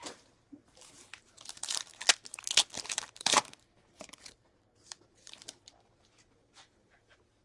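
Foil wrapper of an Upper Deck Artifacts hockey card pack being torn open and crinkled in the hands, loud and crackly for the first three and a half seconds, followed by fainter scattered crinkles and clicks.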